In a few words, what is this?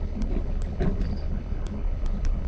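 metal drift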